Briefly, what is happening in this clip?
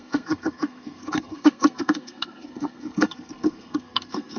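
Bench chisel paring walnut by hand: a run of short scraping, crackling cuts as shavings lift off the wood.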